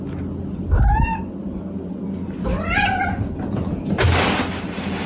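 Tabby house cat meowing twice: a short call about half a second in, then a longer, wavering one about two and a half seconds in. A thump and about a second of rushing noise follow near the middle.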